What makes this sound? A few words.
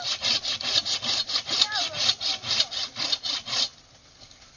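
hand saw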